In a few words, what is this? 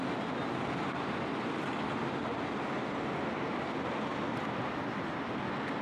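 traffic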